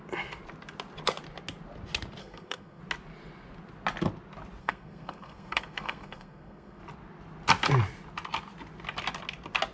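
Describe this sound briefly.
Irregular clicks and taps of hands handling plastic tubing, fittings and parts around a water-purifier booster pump in a plastic enclosure.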